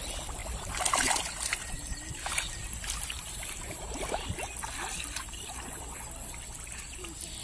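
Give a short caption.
Hands sloshing and splashing in shallow muddy water while groping in the mud for fish: irregular small splashes and trickles.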